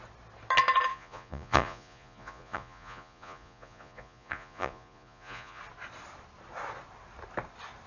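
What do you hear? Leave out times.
Leather being handled on a wooden workbench: hands rubbing and pressing the leather, with scattered knocks and taps of leather and tools.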